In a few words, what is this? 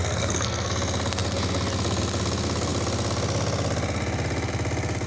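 boat engine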